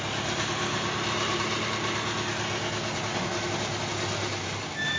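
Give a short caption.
Diesel engine of a truck-mounted mobile crane running under load as it lifts a rail wheelset.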